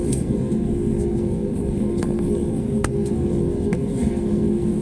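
Steady low cabin hum inside an Airbus A320neo standing still during de-icing, with a constant drone tone over it. A few light clicks come about two, three and four seconds in.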